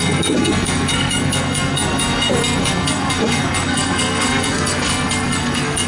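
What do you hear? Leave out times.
Chicago and North Western bi-level passenger coaches rolling slowly past, with a steady low drone and scattered clicks and knocks from the wheels on the rails. The sound slowly fades as the last car goes by.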